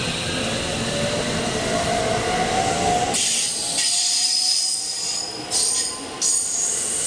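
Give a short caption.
JR West 223-2000 series electric train pulling away: its inverter-driven traction motors whine in several rising tones as it accelerates.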